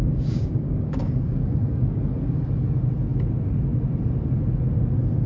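Steady low rumble of engine and tyre noise inside a Honda Element's cabin while driving at road speed, with a brief hiss about half a second in.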